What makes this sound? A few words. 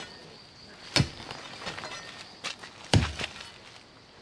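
digging tools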